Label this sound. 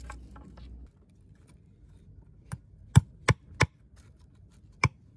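tool striking wood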